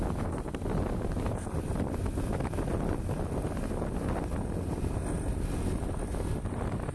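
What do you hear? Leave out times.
Wind buffeting the microphone on a motorcycle riding at road speed, over the motorcycle's engine and tyre noise.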